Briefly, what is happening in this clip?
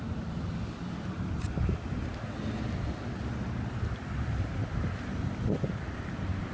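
Wind buffeting a phone microphone over a low rumble, with a few sharp thumps.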